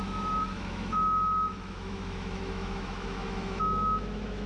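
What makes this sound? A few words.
travel lift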